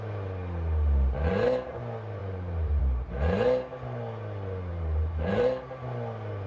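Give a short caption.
Mercedes-Benz W205 C300's 2.0-litre turbocharged four-cylinder revved repeatedly through a Max Racing sport exhaust.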